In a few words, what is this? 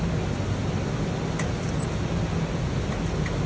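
metal parts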